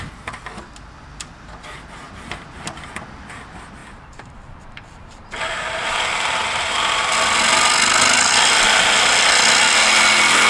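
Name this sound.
jigsaw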